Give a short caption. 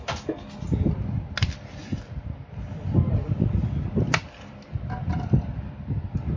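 Scattered clicks and knocks as the parts of a laser printer's fuser assembly and hand tools are picked up and set down on a worktable, over a steady low rumble.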